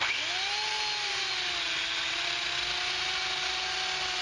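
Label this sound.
electric chainsaw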